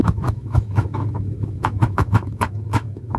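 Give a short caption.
Kitchen knife chopping a carrot into chunks on a plastic cutting board.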